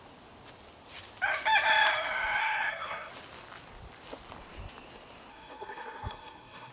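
A rooster crowing once, a loud call of nearly two seconds; a shorter, quieter animal call follows near the end.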